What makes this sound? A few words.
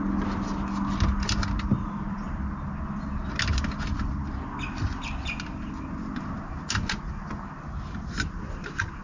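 handling noise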